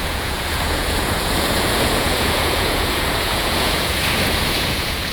Tamsui Fisherman's Wharf, New Taipei City - On the beach
On the beach, Sound of the waves
New Taipei City, Taiwan, 5 January 2017